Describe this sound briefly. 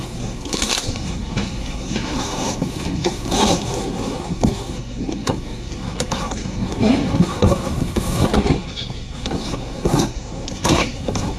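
Cardboard box being opened by hand: flaps pulled back and torn, with the cardboard scraping, creasing and rustling in irregular bursts.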